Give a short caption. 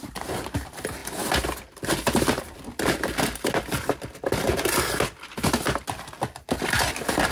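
Small cardboard press-on nail boxes being shuffled, slid and packed into a drawer: irregular light knocks and clatter of the boxes with packaging rustle between them.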